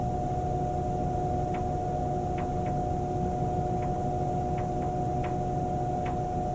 Recorded with a contact microphone this is the sound inside the metal tower of the wind generator. The wind is strong and the propeller at the top turns quite fast.
Germany, 2 November 2012